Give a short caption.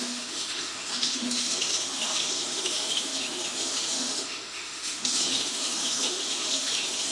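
Bathroom tap running as cleansing milk is rinsed off a face with water.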